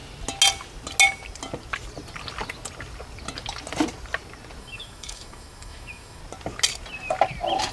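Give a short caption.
Hands working cubed raw beef in a stainless steel mixing bowl.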